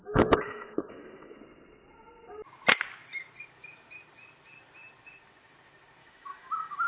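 Slingshot being shot: sharp cracks of the rubber bands snapping on release, popping like a firecracker, two close together right at the start and another about two and a half seconds in. Birds chirp in between.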